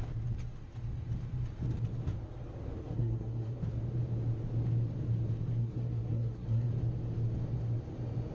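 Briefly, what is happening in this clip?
ATR 42 turboprop's engines and propellers heard from inside the cockpit, a steady low drone with rumble as the airliner lands and rolls out along a dirt airstrip.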